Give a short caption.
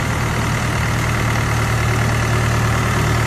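Diesel engine of a CAT E120B tracked hydraulic excavator working under load while it digs, with a few brief whines.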